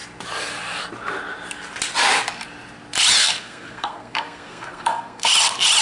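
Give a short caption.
A 24-volt cordless driver running a bolt on a socket in several short bursts, threading it in and out of the freshly tapped hole in a small engine's crankshaft end to test the threads.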